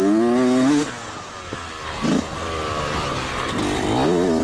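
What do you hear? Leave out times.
Yamaha YZ125 two-stroke single-cylinder engine under a rider, revving up and falling off again and again as the throttle is worked.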